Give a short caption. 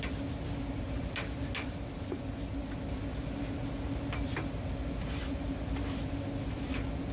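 Steady low mechanical drone with a constant hum from rooftop machinery running nearby.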